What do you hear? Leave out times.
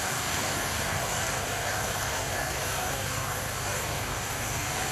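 Mercedes-Benz Unimog 421's 2.4-litre four-cylinder diesel engine running at low revs under load as the truck crawls over steep muddy off-road ground.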